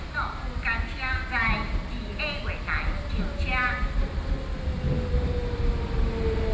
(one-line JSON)
{"title": "Toucheng Station, Taiwan - On the platform", "date": "2013-11-07 14:59:00", "description": "On the platform waiting for the train, Station broadcast messages, Train station, Binaural recordings, Zoom H4n+ Soundman OKM II", "latitude": "24.86", "longitude": "121.82", "altitude": "8", "timezone": "Asia/Taipei"}